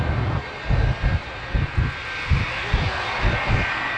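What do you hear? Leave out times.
The Shockwave jet truck's three jet engines running with afterburner: a loud, steady roar with a thin high whine over it and uneven low rumbling pulses underneath.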